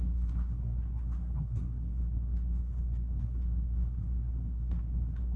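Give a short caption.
Steady low hum of room and recording noise, with scattered small clicks and taps now and then.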